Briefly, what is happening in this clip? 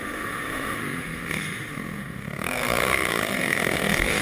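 Off-road dirt bike engine at racing speed, heard from the rider's helmet, running hard and changing pitch as the throttle is worked.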